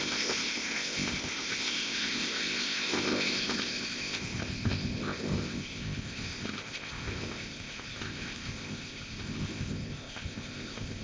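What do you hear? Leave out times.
Mountain bike riding fast down a dirt singletrack: a steady rush of tyre noise and wind on the GoPro's microphone, with scattered clicks and rattles from the bike over bumps.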